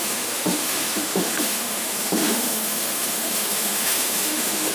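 Fried vermicelli and vegetables sizzling in a non-stick wok as they are stir-fried with a wooden spatula, with a few knocks of the spatula against the pan in the first half.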